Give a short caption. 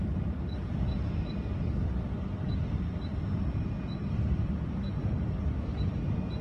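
Steady low machinery rumble.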